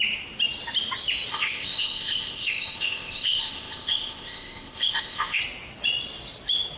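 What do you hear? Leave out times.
Many birds chirping and calling at once: a dense chorus of short, quick, high notes overlapping without pause.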